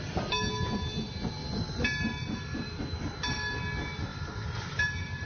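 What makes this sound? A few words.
steam locomotive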